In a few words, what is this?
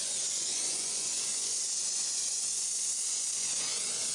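gas torch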